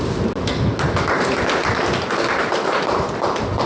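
Scattered hand clapping from a small group, starting about a second in and stopping near the end.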